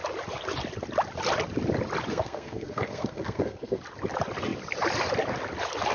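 Sea water sloshing and splashing irregularly around someone wading through shallow water, with wind buffeting the microphone.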